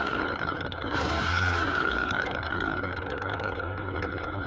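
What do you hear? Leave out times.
A string trimmer (weed eater) engine runs steadily under load as the line cuts grass along the base of a brick wall.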